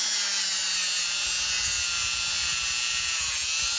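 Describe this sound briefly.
Hand-held power tool scouring rust off a steel knife blade held in a vise. The motor's pitch sags under load and picks back up several times, over a steady high grinding hiss.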